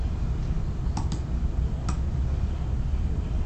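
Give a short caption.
Scattered short, sharp clicks, about a dozen, several coming in quick pairs, over a steady low hum.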